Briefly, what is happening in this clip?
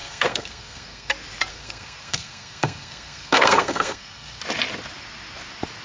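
Irregular sharp chopping knocks, a blade or tool striking something wooden, sometimes singly and sometimes in quick runs. A few longer scraping or rustling sounds come between them.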